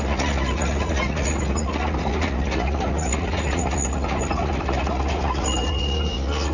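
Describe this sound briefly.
Heavy diesel earthmoving machinery, a bulldozer and dump trucks, running steadily under work.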